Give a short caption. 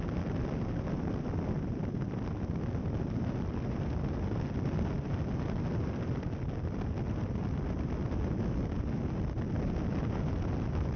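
Steady wind rush on the bike-mounted microphone over the running engine of a Kawasaki touring motorcycle cruising at road speed.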